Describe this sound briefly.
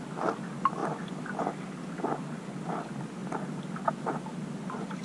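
Irregular underwater clicks and pops from bream and tench crowding around the camera.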